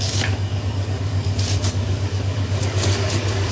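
Spoon scraping the soft pulp out of a split drumstick (moringa) pod: a few short, rasping scrapes, two close together at the start, more around the middle and a longer run near the end, over a steady low hum.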